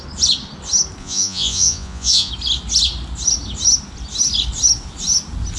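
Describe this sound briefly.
Sparrows chirping: a rapid, near-continuous run of short high chirps, with a few brief pauses.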